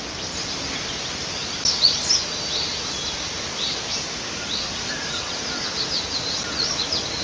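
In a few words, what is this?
songbirds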